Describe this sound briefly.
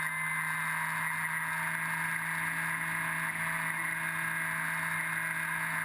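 Brushless electric motor and pusher propeller of a Skywalker 1680 FPV wing droning steadily in flight, heard from the GoPro on board, with a rush of air over the airframe.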